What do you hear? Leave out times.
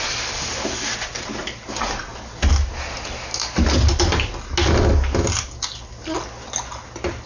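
A man chewing a piece of beef jerky.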